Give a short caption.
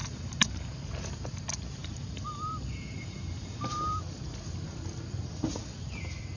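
Outdoor ambience: a steady low rumble.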